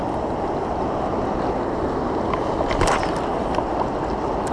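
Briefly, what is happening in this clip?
Strong river current rushing past, a steady wash of water.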